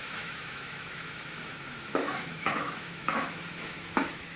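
Tuna and tomato sambal sizzling steadily in a wok while a metal spatula stirs it, scraping and knocking against the pan several times.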